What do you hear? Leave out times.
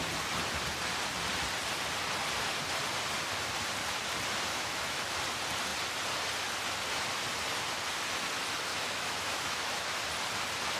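Heavy rain falling steadily as an even, dense hiss.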